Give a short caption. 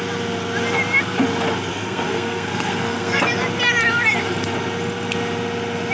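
Tata Hitachi Zaxis 210LCH excavator's diesel engine running steadily under digging work, with a steady whine over the engine hum.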